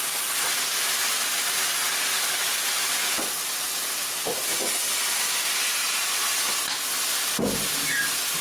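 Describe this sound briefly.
Kimchi fried rice sizzling hard in a frying pan, with the spatula scraping and tapping the pan a few times as it is stirred.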